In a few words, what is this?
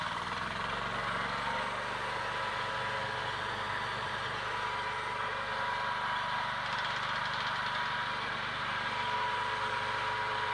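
sawmill engine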